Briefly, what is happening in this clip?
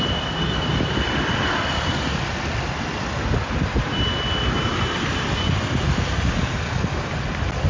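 Road noise from riding a motorbike through city traffic: wind buffeting the microphone over the rumble of the bike and of surrounding scooters and cars.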